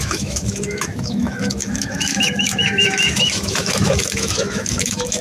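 A flock of house crows feeding on scattered grain on concrete, with many short taps of beaks pecking the ground. A quick run of high chirps comes about two seconds in, and one loud crow call is heard near the end.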